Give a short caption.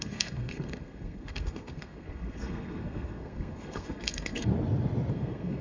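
Nuts clicking as they are dropped onto a wooden serving board, in a few quick clusters of small, sharp clicks.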